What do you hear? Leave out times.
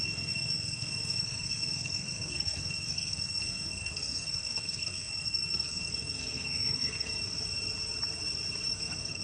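A steady, high-pitched insect drone, unbroken, over a low background rumble.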